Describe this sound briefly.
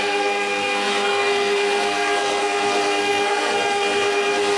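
Kupfermühle four-sided planer (moulder) running steadily, its motors and cutterheads spinning with a continuous hum of several steady tones over a broad rushing noise.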